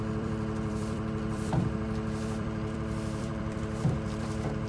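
Geoprobe 6600 direct-push rig's engine running steadily, driving the hydraulics while the mast is being folded, with two short knocks about two and four seconds in.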